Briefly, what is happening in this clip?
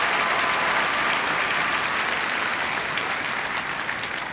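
Large stadium crowd applauding after a marching band number.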